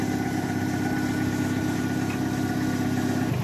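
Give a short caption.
Fiat Punto 1.2i four-cylinder petrol engine idling steadily.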